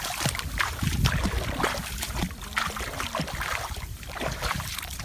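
Footsteps wading through shallow water and mud in a flooded rice paddy: irregular sloshing splashes and swishes.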